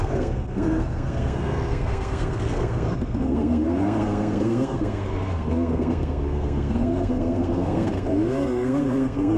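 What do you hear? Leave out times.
Dirt bike engine revving up and down over and over as it is ridden.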